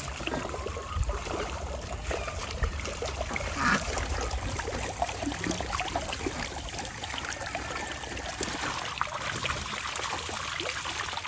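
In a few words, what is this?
running water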